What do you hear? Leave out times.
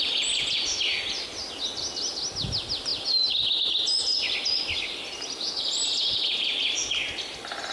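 A flock of barn swallows, many of them recently fledged young, twittering without pause: a dense high chatter of fast rattling trills and short chirps, with several birds calling over one another.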